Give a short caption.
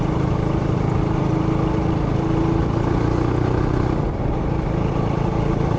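Trailmaster Hurricane 200X mini bike's single-cylinder four-stroke engine running steadily under way at cruising speed. The engine note holds even.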